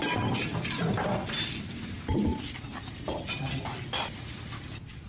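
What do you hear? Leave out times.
Metal clinks and knocks from the lid and clamps of a concrete air-content meter as the lid is set on the filled bowl and clamped down. A few separate knocks.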